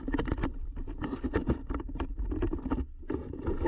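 Radio-controlled monster truck driving over rough asphalt, heard from a camera mounted on its body: a rough, jolting rumble of knobby tyres and chassis rattle with many irregular knocks, plus wind on the microphone.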